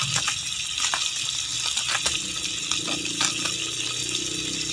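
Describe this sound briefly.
A whole fish sizzling as it fries in shallow oil in a nonstick pan.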